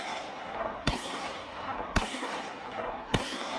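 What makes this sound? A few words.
pistol shots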